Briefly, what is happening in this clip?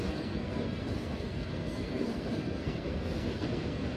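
A freight train of coal hopper cars rolling past at speed, a steady rumble and rattle of wheels on the rails.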